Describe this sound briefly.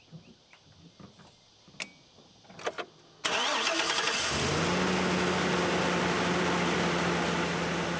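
A few scattered clicks and knocks.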